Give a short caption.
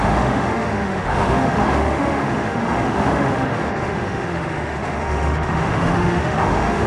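Dump truck's Cummins N14 14-litre straight-six turbo diesel running, its pitch rising and falling repeatedly as it is revved up and down.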